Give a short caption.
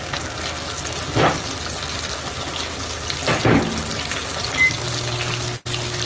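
Battered catfish fillets deep-frying in a pot of hot oil, a steady sizzle with a few sharp knocks.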